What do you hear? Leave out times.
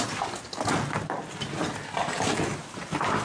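Footsteps crunching and scuffing over broken rubble on a floor, a steady run of irregular crackles and knocks.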